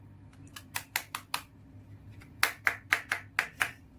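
Hard plastic clicking as a pink toy doctor-kit piece is handled and fitted together: a quick run of about four clicks, then a second run of about seven.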